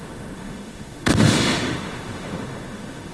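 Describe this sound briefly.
Fireworks shells bursting.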